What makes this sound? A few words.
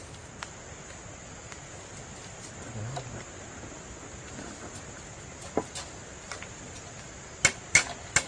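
strikes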